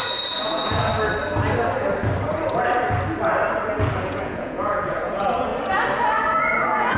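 Referee's whistle blown in one blast of about two seconds at the start, stopping play over a tied-up loose ball. Voices of players and spectators call out in a large gym throughout, with a basketball bouncing.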